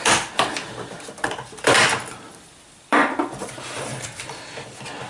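AA batteries being prised out of the Casio DH-100's plastic battery compartment and set down on a wooden desk: a string of clicks and clacks, the two loudest about one and a half and two and a half seconds in.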